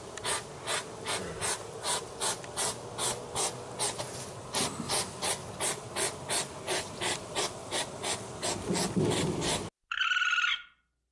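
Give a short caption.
A hedgehog sniffing and snuffling.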